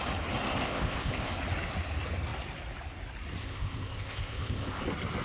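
Sea waves washing and splashing over the rocks of a breakwater, a steady rushing with a low rumble of wind on the microphone.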